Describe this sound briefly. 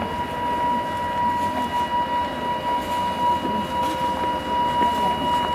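A siren sounding one long steady tone.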